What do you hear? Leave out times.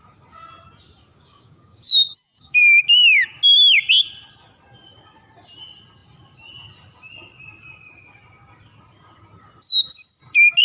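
Oriental magpie-robin singing.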